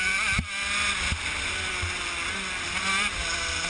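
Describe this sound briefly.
The Honda CR80 two-stroke single-cylinder engine of a shifter kart at racing speed. Its revs climb and drop again and again as the kart accelerates down the straights and slows for the corners.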